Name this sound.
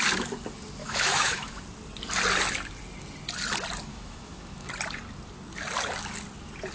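footsteps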